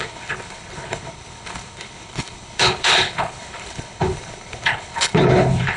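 Small plastic retaining clip being fitted onto the outlet hose fitting of a water ionizer: light handling taps, then two sharp clicks a quarter second apart about two and a half seconds in, and a dull bump about five seconds in.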